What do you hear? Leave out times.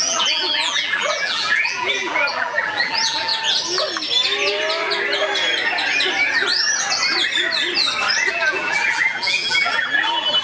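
Many caged white-rumped shamas (murai batu) singing at once in contest, a dense, unbroken mass of overlapping whistles, chirps and trills, with a crowd's voices beneath.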